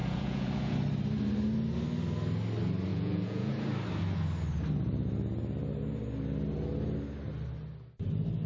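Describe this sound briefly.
Subaru Impreza's flat-four engine and exhaust rumbling as the car drives by, pitch rising and falling as it revs and eases off.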